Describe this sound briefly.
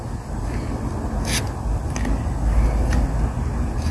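Shovel blade cutting into grassy soil at the base of a wooden mailbox post: faint scraping with a few sharp crunches, about four in all, as the blade bites through turf and roots.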